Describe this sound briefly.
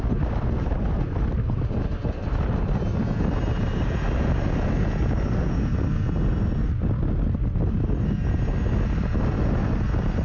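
Dirt bike engine running under way on the road, steady and loud, with its note dropping briefly a few times, and wind rushing over the handlebar-mounted microphone.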